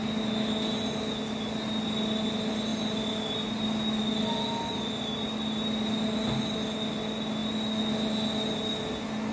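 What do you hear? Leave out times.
Forge-shop machinery and large drum cooling fans running: a loud, steady drone with a constant low hum and a high whine, and no hammer or press blows.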